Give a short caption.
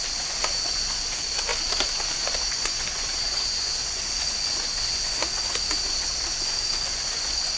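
Rainforest insect chorus: a steady, high-pitched buzzing of insects with a few faint ticks.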